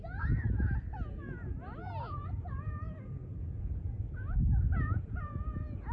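Distant high-pitched voices calling and chattering across the water, with low gusts of wind on the microphone about half a second in and again near the end.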